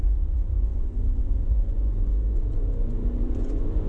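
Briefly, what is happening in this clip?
Audi A4 TDI diesel car heard from inside the cabin on the move: a loud, steady low road-and-engine rumble.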